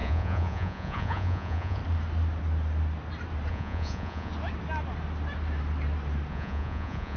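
Outdoor city-square ambience: a steady low rumble, with faint voices of passers-by.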